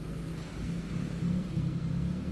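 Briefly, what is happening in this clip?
Vehicle engine running with a low rumble.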